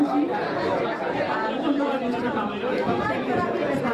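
Speech only: a woman talking into a handheld microphone, with the chatter of other people around her.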